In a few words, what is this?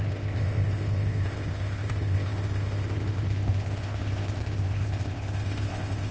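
scooter engine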